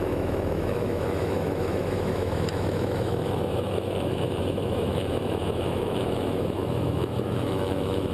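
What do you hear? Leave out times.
Light helicopter flying close overhead, its rotor and engine running steadily.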